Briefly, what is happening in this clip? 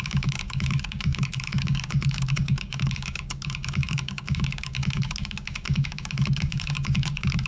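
Fast, continuous typing on a Jalter60 60% custom mechanical keyboard, top-mounted with an aluminium plate and no foam, fitted with stock, unlubed KNC Keys Green Jacket tactile switches and NicePBT keycaps.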